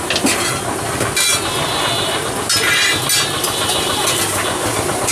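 Street background of traffic and running engines, with a few short metallic clinks and scrapes of cooking utensils, the loudest about one and two and a half seconds in.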